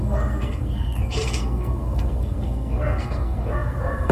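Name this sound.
cat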